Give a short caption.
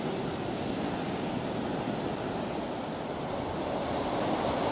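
Heavy ocean surf breaking on a sandy beach.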